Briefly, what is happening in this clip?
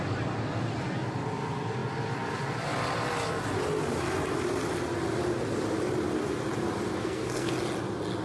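Dirt-track race car engines running hard on the oval.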